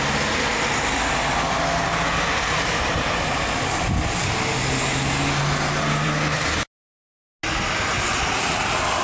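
Steady outdoor noise of road traffic, with a low engine hum, and a brief low thump about three and a half seconds in. The sound cuts out completely for under a second near the end.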